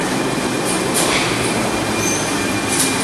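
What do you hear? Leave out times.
81-717/714 metro train running along a station platform: a steady rumble with scattered clicks of the wheels over rail joints.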